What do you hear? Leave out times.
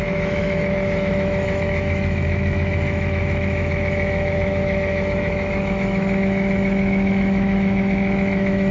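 Tractor engine running steadily, heard from inside the cab.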